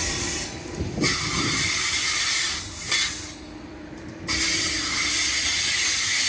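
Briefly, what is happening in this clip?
TGV Duplex Dasye high-speed double unit running into a station.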